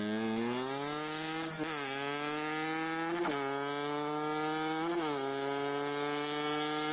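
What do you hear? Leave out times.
Drag-racing moped engine accelerating hard.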